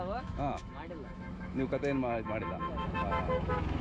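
Deccani sheep bleating in wavering calls. In the second half, a vehicle horn sounds in a string of short toots over a running engine.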